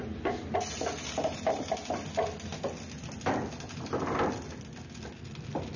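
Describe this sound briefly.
Ground egusi melon seed tipped into hot oil in a pot, sizzling, while a wooden spatula knocks against the pot and scrapes through the mixture. A steady low hum runs underneath.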